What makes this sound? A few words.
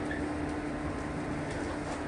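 electric train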